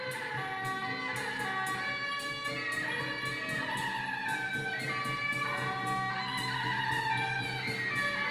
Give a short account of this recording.
Traditional festival parade, Zoom H2n MS+XY